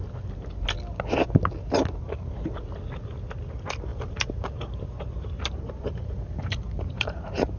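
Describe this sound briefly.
Close-miked eating by hand: chewing with many irregular wet mouth clicks and smacks as fried fish and rice are picked apart and eaten, over a steady low hum.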